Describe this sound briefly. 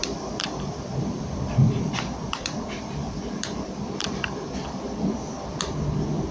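Buttons on a VIBOTON C120 air-mouse remote being pressed.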